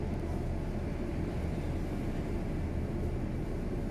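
Steady low rumble of a vehicle driving on a wet road, heard from inside the cabin.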